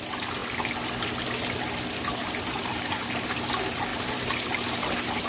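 Aquarium waterfall splashing and trickling steadily onto the tank's water surface, over a faint steady hum.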